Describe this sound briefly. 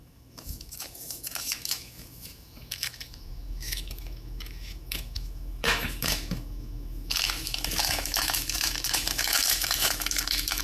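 A foil trading-card pack wrapper being torn open and crinkled by hand.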